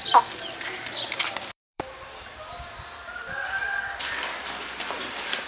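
A rooster crowing faintly in the background: a short sharp cry near the start, then a long call rising in pitch between about one and a half and three and a half seconds in. The sound cuts out completely for a moment around one and a half seconds in.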